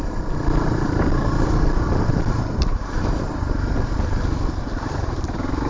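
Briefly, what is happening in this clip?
Dual-sport motorcycle engine running under varying throttle on a rough dirt trail, swelling louder several times as the rider opens it up and easing off between, with rumble from the bike and wind on the microphone.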